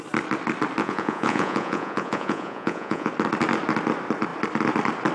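Fireworks going off in a rapid barrage: a dense string of sharp bangs and crackles, several a second, starting just after the beginning and running on without a break.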